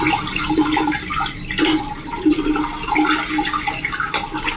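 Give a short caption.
Running water with hands splashing it onto the face, rinsing off shaving lather, in irregular splashes.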